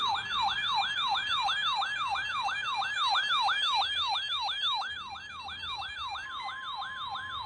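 Weather alert radio sounding its siren alarm for a severe thunderstorm warning: a loud, falling yelp repeated about three times a second. About six and a half seconds in, a steady alert tone joins underneath.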